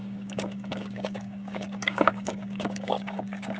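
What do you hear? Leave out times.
A dog eating a soft chicken-and-rice meal from a plastic bowl: irregular wet smacks, licks and clicks of mouth and teeth against the bowl.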